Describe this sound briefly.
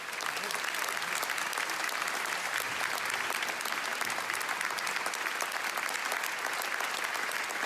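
Audience applauding, dense and steady.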